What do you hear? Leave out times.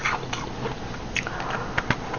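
Close-miked biting and chewing of chunks of ice: a person crunching through hard ice in many short, irregular crunches.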